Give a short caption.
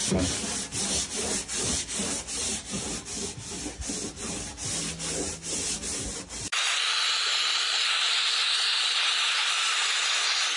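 Sandpaper on a hand block rubbing plywood in quick back-and-forth strokes.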